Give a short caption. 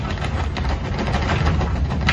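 Microwave popcorn poured out of its paper bag onto a plate: a dense run of light clicks and rustling as the popped kernels tumble out and the bag crinkles.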